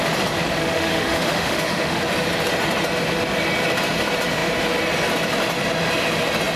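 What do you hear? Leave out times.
Freight train's covered hopper cars rolling past at speed: a steady rumble and clatter of steel wheels on the rails.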